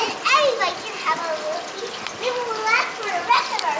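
Children's voices, high-pitched calling and chatter that the recogniser did not catch as words, with one sharp click a little over two seconds in.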